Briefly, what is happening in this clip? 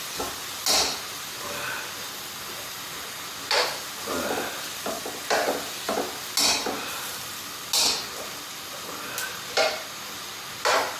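A cooking utensil knocks and scrapes against a wok while chicken and vegetables are stir-fried, giving about seven sharp, irregularly spaced clacks over a faint steady hiss of frying.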